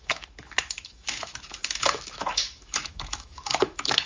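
Hands squeezing and pressing green slime, giving a run of irregular small clicks and crackles.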